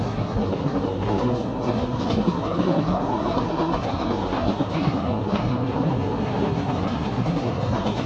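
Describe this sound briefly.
Express passenger train running at speed, heard from inside a coach.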